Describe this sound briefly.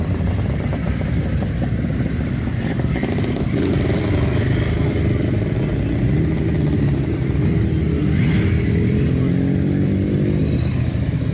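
A stream of motorcycles riding past one after another, each engine's note rising and falling in pitch as it goes by.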